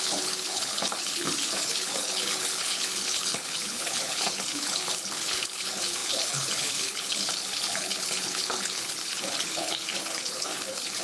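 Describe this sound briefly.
Hot oil sizzling steadily around two split dried milkfish (daing na bangus) frying in a pan, with scattered sharp crackles and pops.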